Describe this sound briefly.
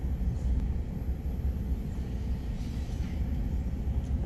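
Vehicle cabin noise while driving: a steady low rumble of the engine and tyres on the road, heard from inside the car.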